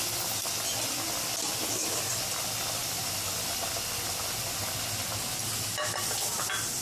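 Pappu chekkalu (rice-flour crackers) deep-frying in a kadai of hot oil: a steady sizzle with small crackles. A few sharp knocks and clatters come about five and a half seconds in and again near the end, louder than the frying.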